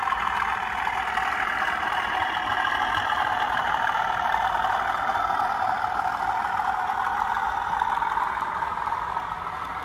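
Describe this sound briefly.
OO gauge model trains running on the layout: a steady mechanical running noise.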